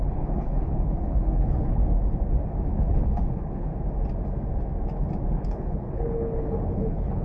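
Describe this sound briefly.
A 1969 Ford Aero Willys driving, heard from inside the cabin: its inline-six engine runs steadily under road noise.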